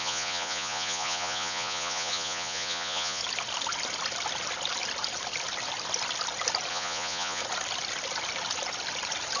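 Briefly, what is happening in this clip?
Small shallow creek flowing softly over a gravel and pebble bed: a steady babble of running water with fine splashing, light and high with little low rumble.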